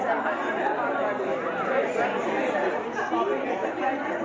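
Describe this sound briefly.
Indistinct chatter of many people talking at once, a steady hubbub of overlapping voices with no single speaker standing out.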